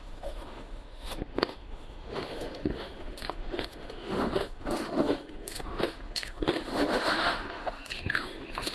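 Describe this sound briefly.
Crushed ice dusted with matcha and milk powder being bitten and chewed close to the microphone: a dense, irregular run of sharp crunching cracks.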